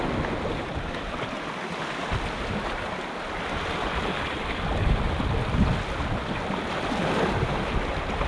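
Sea waves washing against a rocky shore, with gusts of wind buffeting the microphone, the gusts growing stronger near the end.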